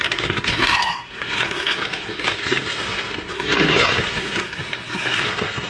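Rustling and crinkling of a ribbed wrapping as a decorative glass jar is pulled out of it, with small scrapes and clicks of handling.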